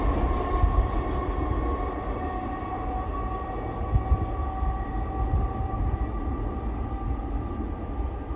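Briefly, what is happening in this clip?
Merseyrail electric multiple unit pulling away into the tunnel. Its traction motors give a whine of several tones that climb steadily in pitch as it gathers speed.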